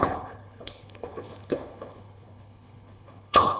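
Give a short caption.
A bottle of red wine being opened and poured.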